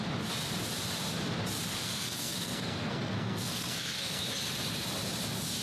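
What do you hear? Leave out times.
Steady machinery noise in a factory moulding area.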